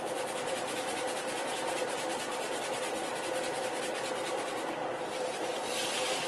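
Spice container being shaken or ground over a roasting pan: a fast, even rasping rhythm, then a brief louder rasp near the end.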